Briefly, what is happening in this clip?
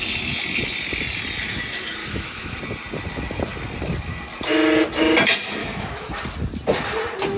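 Metal clanking and knocking from a WOPA hydraulic hoof-trimming chute as it is worked.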